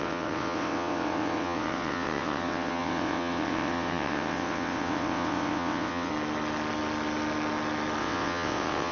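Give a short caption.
Paramotor engine and propeller running steadily in flight: a loud, constant drone that holds one pitch.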